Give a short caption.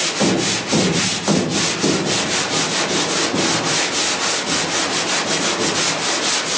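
Hand block sanding of body filler: rapid back-and-forth rasping strokes of sandpaper on a sanding block, feathering the filler's edges.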